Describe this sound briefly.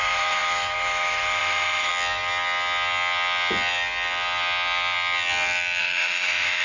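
Cordless hair clippers buzzing steadily while cutting short hair over the ear with a number-two guard.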